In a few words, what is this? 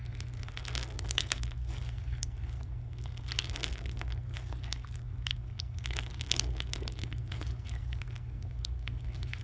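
slime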